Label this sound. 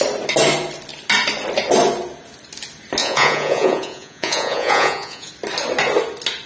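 ladle and pot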